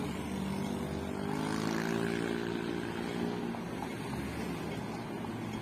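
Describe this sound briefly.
City street traffic: a steady hum of passing cars.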